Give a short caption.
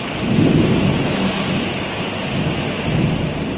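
Torrential rain pouring steadily.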